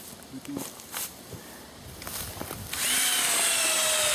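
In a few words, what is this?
drill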